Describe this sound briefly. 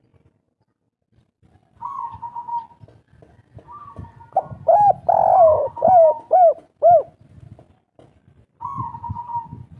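Spotted dove cooing.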